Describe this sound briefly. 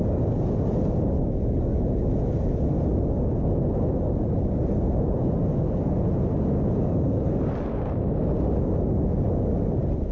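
Heavy wind rumble buffeting a GoPro Hero5 Black's microphone during a fast ski run. A few short hisses of skis scraping the snow break through.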